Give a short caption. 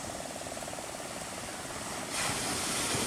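Sea surf breaking and washing over rocks, a continuous rush of white water that swells and eases with the waves.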